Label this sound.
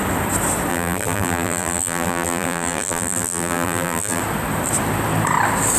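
night ambience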